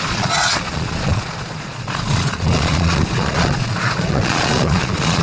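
Spoon scraping and stirring rice and flaked fish around a metal camping pot, in short irregular bursts. Dull low rumbles run under it, the loudest near the end.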